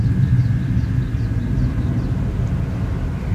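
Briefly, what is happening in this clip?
Small birds chirping over a low rumble.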